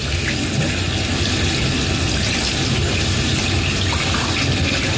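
Bathroom sink faucet running steadily, with water splashing over hands being rinsed and into the basin.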